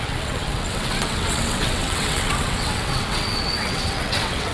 Dexing Rd., Huwei Township - Walking in the market
Walking in the market, motorcycle, Vendors, Helicopter sound
Huwei Township, Yunlin County, Taiwan, 3 March 2017, ~10:00